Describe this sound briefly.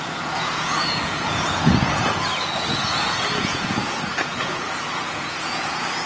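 Radio-controlled 1/10-scale truggies racing on a dirt track: high motor whines rise and fall as they speed up and slow down, over a steady hiss.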